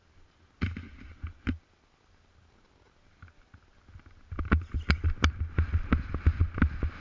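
Horse's hooves striking the sand arena floor, heard from a camera mounted on the horse: a few hoofbeats about half a second in, then a fast run of hoofbeats, about four a second, from about two-thirds of the way through, as the horse gallops through the poles.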